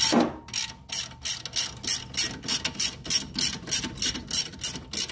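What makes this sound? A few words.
ratchet wrench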